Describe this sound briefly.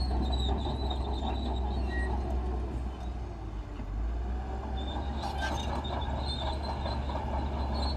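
Shantui crawler bulldozer's diesel engine running under load as it pushes sand, with a high, on-and-off squeal from its steel tracks.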